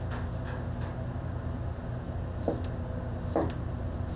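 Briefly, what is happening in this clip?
A knife chopping on a cutting board.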